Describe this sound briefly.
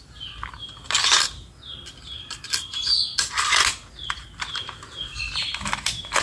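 Black plastic toy pistol clicking as it is handled: a dozen or so sharp, scattered clicks.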